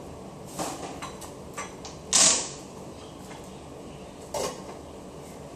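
Papery skin being peeled and rubbed off small cloves by hand: a few short dry crackles and rustles, the loudest about two seconds in, over a steady low background hum.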